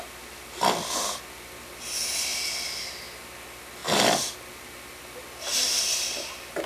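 A boy play-acting snoring: two snores, each a rough inhale about a second and four seconds in, followed by a long breathy exhale.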